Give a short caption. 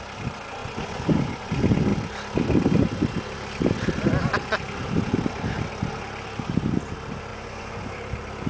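Auverland 4x4's engine running as the vehicle drives down into and through a muddy, water-filled ditch, with irregular low thumps through the first part.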